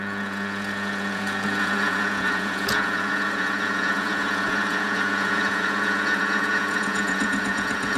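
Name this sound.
metal lathe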